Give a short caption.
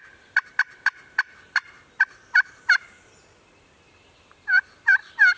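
Turkey yelping.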